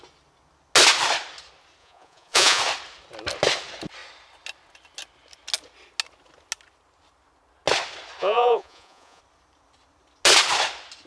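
Side-by-side hammer shotgun fired twice, about a second and a half apart, followed by a run of sharp metallic clicks as the gun is opened, reloaded and its hammers cocked. About seven and a half seconds in there is a sharp crack and a short shouted call, and another shot comes near the end.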